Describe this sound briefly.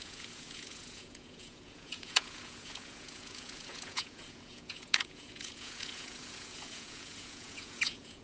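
Wet-and-dry abrasive paper rubbing on the steel head of a ball peen hammer held in a vice: a steady scratchy hiss with sharp clicks and taps scattered through it.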